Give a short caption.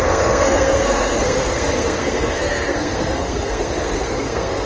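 NJ Transit passenger train passing.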